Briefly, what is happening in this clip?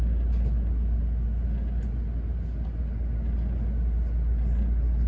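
Running noise inside a JR East E217-series Green car: a steady low rumble as the train moves slowly alongside a station platform.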